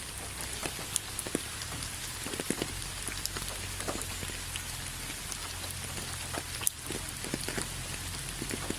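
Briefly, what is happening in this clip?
Steady rain falling on leaves and the ground: a continuous hiss scattered with many small drop ticks, a few louder single drips standing out.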